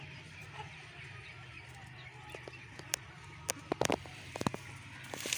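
A few soft clucks from Aseel chickens, with scattered short clicks and a brief rustle a little before the end.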